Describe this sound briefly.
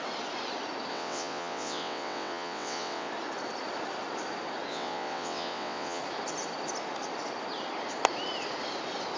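Outdoor ambience: a steady background hiss with a continuous high insect drone and scattered short, high chirps of small birds.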